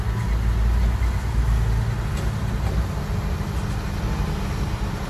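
Diesel dump truck engines running at a quarry, a steady low rumble. Just at the end a high, evenly pulsing chime begins.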